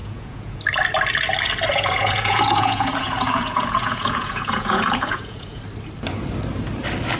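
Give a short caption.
A drinking glass set down on a stone countertop with one sharp knock.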